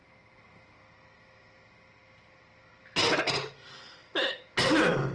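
A man coughing: three harsh coughs in quick succession starting about two and a half seconds in, the last the loudest.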